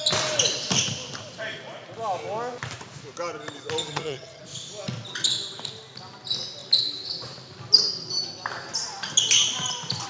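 Basketballs bouncing on a hardwood gym floor, with sneakers squeaking and players calling out indistinctly in a large gym.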